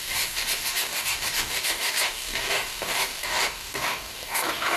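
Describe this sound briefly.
A steel griddle scraper scraping the hot steel cooktop of a Blackstone flat-top griddle in many short, irregular strokes, lifting off stuck-on food residue. Food sizzles on the griddle under the scraping.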